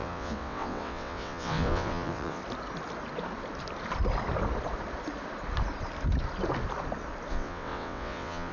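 River water rushing steadily past a kayak, with a few low thumps and splashes, the loudest about one and a half, three and a half and five and a half seconds in.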